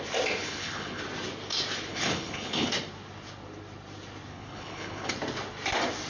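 Disposable gloves being pulled on over the hands: a string of short rustles and snaps, about six in all.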